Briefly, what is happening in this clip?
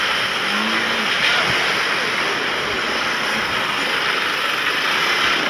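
Steady rushing noise of wind and ocean surf, with pickup trucks crawling in a line through soft beach sand.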